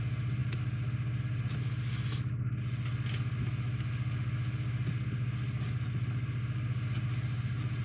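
A steady low hum runs throughout. Over it come faint scratches and light clicks as a hobby knife slits the round tape seals on a cardboard model-kit box.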